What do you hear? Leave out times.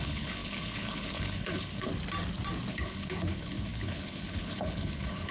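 Chopped vegetables and green chilies sizzling steadily as they fry in oil in a pot, with a spatula scraping and clicking against the pot again and again as they are stirred.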